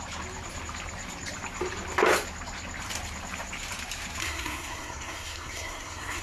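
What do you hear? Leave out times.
Stew simmering in a pot on a gas stove, a steady low bubbling hiss. A few sharp knocks cut through it.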